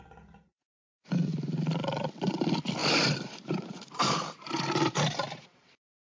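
Lion roars: after a brief snatch at the start and a short gap, a run of several overlapping roars starting about a second in, which stop about a second before the end.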